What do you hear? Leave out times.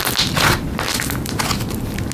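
Hybrid butter and cloud-cream slime being stretched, folded and squeezed by hand, giving faint sizzly crackles and soft pops at irregular intervals.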